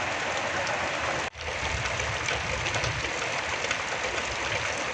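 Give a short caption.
Steady rain falling on garden plants and ground, with fine ticks of individual drops.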